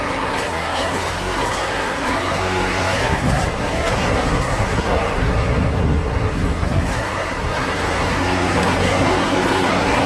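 Steady low machine hum, with a heavier rumble that swells from about three to seven and a half seconds in.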